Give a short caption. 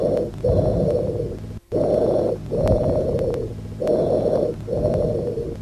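Recorded tubular bronchial breath sounds heard through a stethoscope: harsh, high-pitched breathing, about four breaths, each with a short pause between inspiration and expiration and an expiration as long as or longer and louder than the inspiration. It is the sign of solidified lung with open bronchi, heard classically in lobar pneumonia.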